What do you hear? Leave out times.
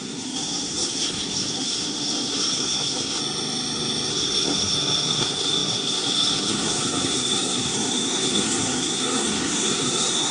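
Petrol-engined cylinder (reel) lawn mower running steadily while cutting grass, its small engine and spinning reel making a continuous drone with a high whine.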